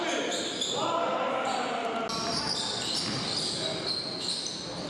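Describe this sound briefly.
Basketball game sounds in an echoing gym: a basketball bouncing on the court floor amid indistinct shouts and calls from the players.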